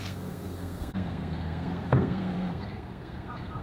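Diesel engine idling steadily, with one sharp knock about two seconds in.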